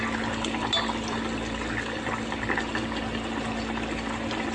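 Sponge gourd and shrimp curry simmering and bubbling in a stainless steel saucepan on a gas burner, over a steady low hum. Two sharp clicks, the loudest sounds, come at the start and about a second in.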